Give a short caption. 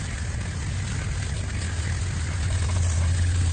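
Water spraying from a garden hose nozzle onto an air-conditioner condenser unit, a steady hiss of spray spattering on the casing and coil fins.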